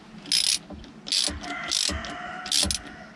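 Small socket ratchet clicking in five short bursts as the terminal nuts on a new starter solenoid are tightened.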